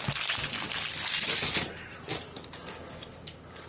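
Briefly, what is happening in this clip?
Foil wrapper of a Pokémon Champion's Path booster pack crinkling as it is pulled open and the cards are slid out.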